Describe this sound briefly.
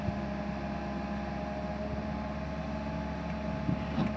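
Komatsu PC160 hydraulic excavator's diesel engine running steadily under load.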